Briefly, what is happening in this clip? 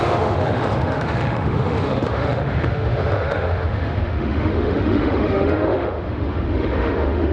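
Two-seat Royal Norwegian Air Force F-16's Pratt & Whitney F100 turbofan running loud and steady on the runway.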